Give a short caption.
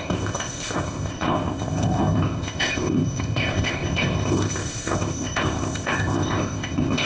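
Chandler & Price platen press running, its rollers and platen clacking and clicking in a repeating cycle.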